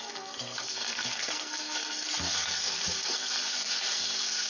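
Sliced shallots, curry leaves and pandan leaves sizzling as they are tipped into hot coconut oil in a clay pot, a dense crackling hiss that starts as they hit the oil and then holds steady.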